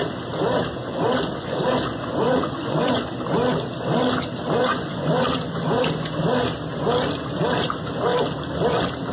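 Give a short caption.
Consul Maré CWL10 top-loading washing machine agitating.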